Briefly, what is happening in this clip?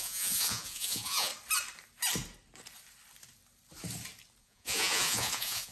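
Dry green floral foam crunching and breaking apart under stiletto high heels, in irregular crushing steps with short sharp knocks of the heels.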